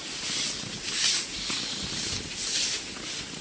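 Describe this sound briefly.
A hand stroking and rubbing a Pomeranian's thick fur.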